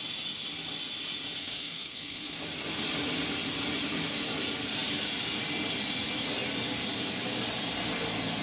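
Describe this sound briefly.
Small drum coffee roaster running with a steady loud hiss from its gas burner and blower while green coffee beans are poured from a metal bowl into its funnel hopper, charging it for a roast.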